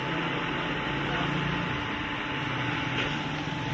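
Steady mechanical hum: a low drone that wavers slightly in pitch, with a thin high tone held above it.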